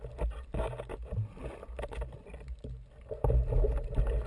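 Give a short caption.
Underwater noise picked up by an action camera: a low rumble of water moving against the housing, with scattered clicks and crackles.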